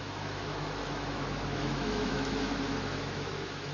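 Steady low machine hum, with a higher drone that swells through the middle and eases off near the end.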